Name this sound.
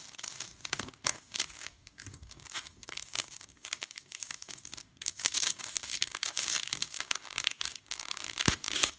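card wrapper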